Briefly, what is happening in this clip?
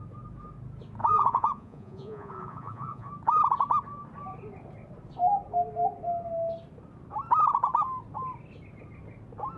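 Zebra dove (perkutut) cooing.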